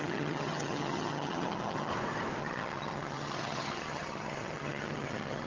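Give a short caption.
Steady street traffic noise, with motor scooters and motorbikes passing close by.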